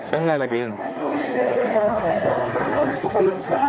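Overlapping chatter of several people talking among shoppers and vendors, with no single voice standing out.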